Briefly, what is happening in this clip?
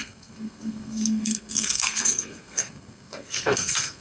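Small scissors snipping through folded coloured paper: short, crisp snips in a few clusters, with paper rustling and a couple of dull knocks from handling on the table.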